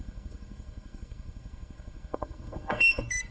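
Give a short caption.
BIFRC battery spot welder firing on its fifth power mode, welding nickel-plated steel strip to a lithium cell.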